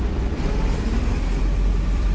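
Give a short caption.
Crawler excavator's diesel engine running steadily under load as the machine digs in mud, with occasional knocks from the working bucket and arm.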